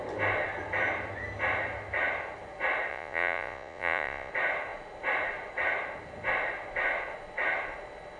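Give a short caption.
Zimo MX699 sound decoder in an LGB model of the HF110C steam locomotive, playing the locomotive's steam air pump sound through the model's loudspeaker.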